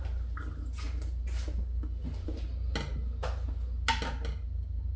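Sipping from a mug and light clicks of a spoon in a meal tray, over a steady low hum. The sharpest clink comes about four seconds in.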